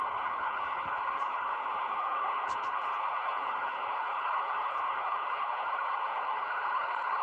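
Model V63 electric locomotive running off slowly, a steady whirring hiss with a held whine.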